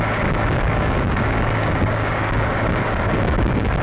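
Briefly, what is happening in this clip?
Loud, steady engine drone mixed with heavy wind rush on the microphone, heard on board a vehicle cruising at road speed.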